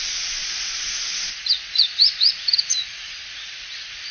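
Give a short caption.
Male meadow bunting singing.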